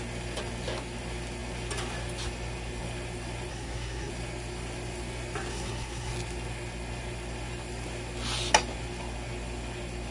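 Burger patties sizzling on a flat-top gas griddle. A metal spatula scrapes under a patty to lift it, with a few light clicks and one sharp clack near the end.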